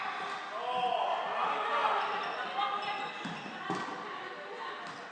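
Floorball game play in a large sports hall: players' voices calling out across the court, with a couple of sharp clacks of sticks on the plastic ball about three and a half seconds in.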